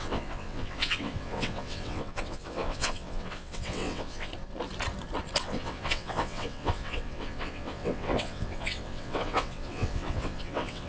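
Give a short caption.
Close-miked biting and chewing of spicy beef rib meat: a dense, continuous run of sharp clicks.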